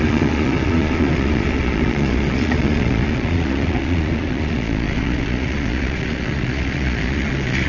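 Steady rush of water pouring out of a dam spillway gate and cascading into the river below.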